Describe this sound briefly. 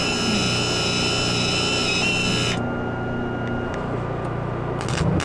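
Lincoln Electric 125 wire-feed welder in use. First come clicks and knocks as the wire spool is handled.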